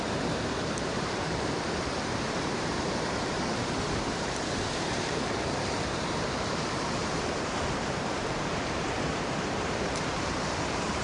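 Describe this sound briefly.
Fast whitewater river rushing over boulders: a loud, steady rush of water with no let-up.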